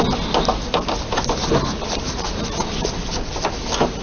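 Phillips screwdriver turning a screw out of the underside of an Epson XP-55 printer's plastic case: faint, irregular small clicks and scrapes.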